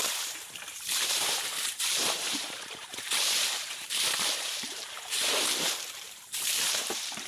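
Water being bailed out of a shallow muddy pond with a plastic basin and a small bucket: repeated scoops and splashing throws of water, about one a second.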